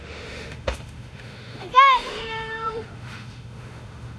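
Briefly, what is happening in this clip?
A young child's wordless vocal sounds.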